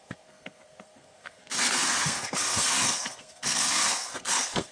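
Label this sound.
cordless drill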